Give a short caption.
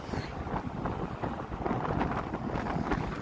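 Wind buffeting the microphone of a motorcycle-mounted camera as the bike rides along, with the engine and tyre noise underneath. A steady, even rush with no distinct events.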